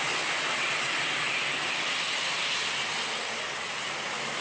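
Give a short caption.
American Flyer S-gauge model passenger train running along the track: a steady rushing whir of wheels on rail and motor.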